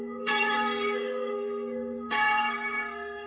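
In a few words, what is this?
church bell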